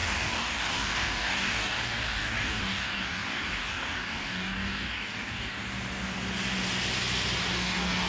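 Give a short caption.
Cars driving past on a snowy street.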